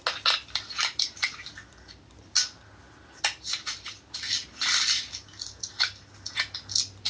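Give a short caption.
Paper pages being leafed through and rustled, in many short, irregular crinkling bursts with a few sharper clicks.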